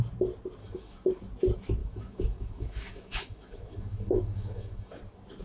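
Marker pen writing on a whiteboard: an irregular run of short strokes and taps, with one longer hissing stroke about three seconds in.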